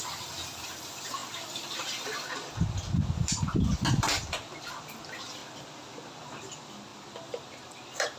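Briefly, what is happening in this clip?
Thick cream pouring and dripping from a carton onto chopped fruit, with the carton being handled and squeezed.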